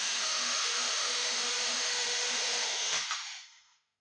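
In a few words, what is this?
drone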